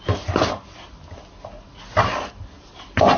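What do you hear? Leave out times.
Metal spoon knocking and scraping against a plastic mixing bowl as stiff cookie dough is stirred and pressed: irregular clicks and scrapes.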